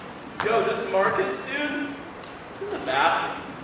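Speech only: a voice speaking a few short phrases, quieter than the on-microphone dialogue around it.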